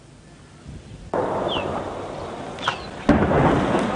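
Two blasts with a rolling rumble, the first about a second in and the second, the loudest, a little after three seconds in: shelling that destroys bunkers on a hillside.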